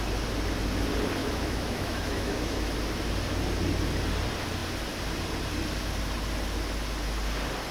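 Steady background noise: an even hiss with a low rumble underneath, and no distinct hoofbeats or other events standing out.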